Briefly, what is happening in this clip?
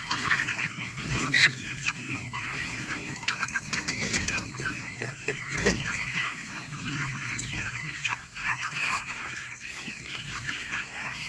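A flock of chickens penned in a chicken tractor, many birds calling at once in a steady overlapping chatter of short high calls.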